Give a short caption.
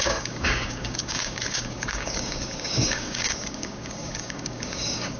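A plastic Rubik's cube being handled and set on its plastic stand: scattered clicks and knocks.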